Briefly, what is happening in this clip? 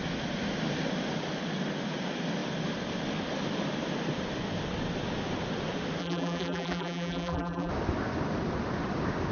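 River rapids rushing steadily.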